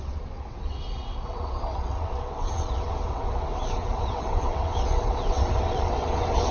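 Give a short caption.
Distant goods train hauled by two electric locomotives approaching, a low rumble that grows steadily louder, with insects chirping over it.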